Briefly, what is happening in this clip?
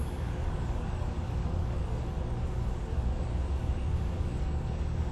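Steady low background rumble with no speech, even in level throughout.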